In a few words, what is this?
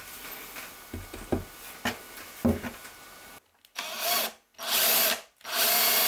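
drill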